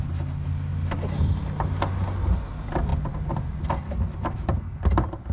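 Hand working inside a car's tail light access opening, with scattered clicks, knocks and scrapes of plastic trim, wire loom and the turn signal bulb socket being twisted loose, over a steady low hum.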